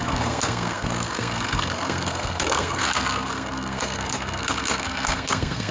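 A 3D-printed Beyblade and a Tempest Wyvern spinning down in a plastic stadium, knocking together with sharp plastic clicks: one about half a second in, a louder hit near three seconds, then a quick run of about ten clicks over the last two and a half seconds as the two tops rub and clash.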